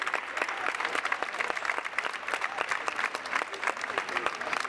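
A group of people applauding: many hands clapping together, a dense, even run of claps.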